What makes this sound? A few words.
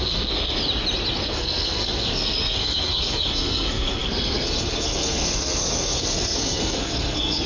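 ambient noise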